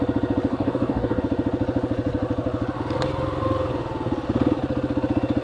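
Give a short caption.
Yamaha XT250's single-cylinder four-stroke engine running as the bike is ridden, with an even rapid pulse.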